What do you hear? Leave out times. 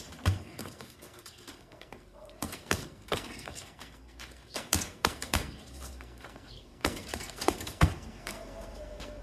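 Gloved fists striking a hanging heavy punching bag: sharp thuds in quick combinations of two or three, with short pauses between them.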